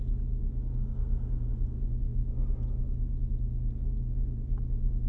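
Steady low background hum, with a faint click about four and a half seconds in as wire strippers close on a thin speaker wire.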